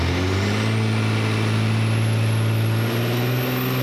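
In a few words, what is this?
diesel truck engine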